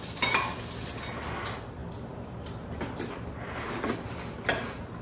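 Metal spoons clinking against ceramic bowls of cereal and milk: a few light clinks spread through a quiet stretch.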